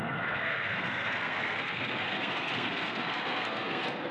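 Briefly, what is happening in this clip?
Jet engines of a formation of aerobatic display jets flying past overhead: a loud, steady rush of engine noise.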